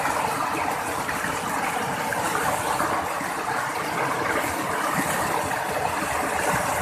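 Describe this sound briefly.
Fast-flowing river rushing steadily, with white water breaking around a tree trunk standing in the current.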